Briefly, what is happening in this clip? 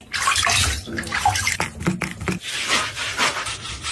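Water splashing and a sponge rubbing through a dog's wet coat in a bathtub, with a few sharp knocks.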